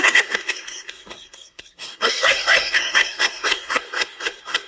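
High-pitched giggling laughter, a rapid run of short bursts with a brief lull about one and a half seconds in.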